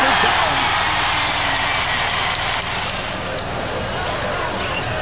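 Steady arena crowd noise from a basketball broadcast, with a basketball bouncing on the hardwood court.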